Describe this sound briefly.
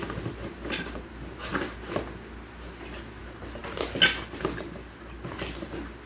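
Plastic wrapping crinkling and a cardboard box being handled.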